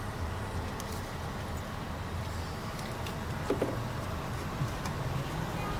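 Steady low rumble of a car heard from inside its cabin, with a short faint squeak about four seconds in.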